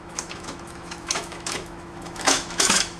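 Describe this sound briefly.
Scattered clicks and knocks of an Evolve Carbon GTR electric skateboard's unscrewed carbon deck being worked loose, lifted off the enclosure and laid down.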